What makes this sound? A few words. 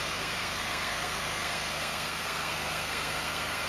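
transporter engine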